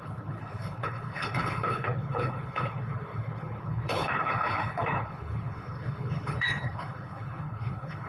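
Aluminium pot lid being lifted off a pot of cooked dal and handled, with several metallic clinks and clanks, the loudest a little before the middle, some ringing briefly. A steady low hum runs underneath.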